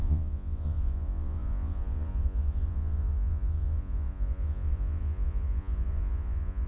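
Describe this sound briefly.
Steady city street noise.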